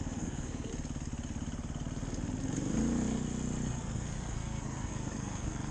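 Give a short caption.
Dirt bike engine running while being ridden along a rough forest trail.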